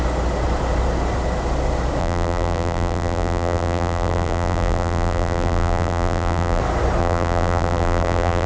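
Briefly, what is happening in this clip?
Steady background noise with a low hum and a faint thin high tone, unchanging throughout; no speech.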